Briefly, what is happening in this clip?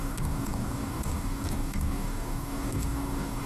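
Computer keyboard typing: irregular, scattered key presses. A steady low hum runs underneath.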